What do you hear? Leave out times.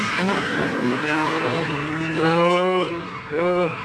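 A car's engine held at high revs while its tyres screech, spinning donuts in tyre smoke, with people shouting around it.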